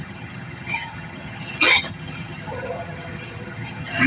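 A man's single sharp hiccup, about two seconds in.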